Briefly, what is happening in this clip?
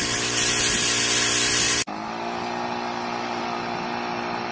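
Small engine of a power knapsack sprayer running fast and steady at raised throttle, pumping diesel out through the lance as a burning jet.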